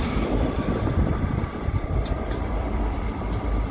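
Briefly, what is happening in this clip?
GWR Class 158 diesel multiple unit approaching and running past close by.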